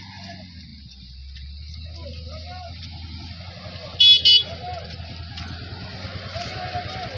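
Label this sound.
vehicle engine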